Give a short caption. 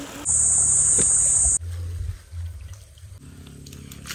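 Outdoor riverside sounds in short cuts.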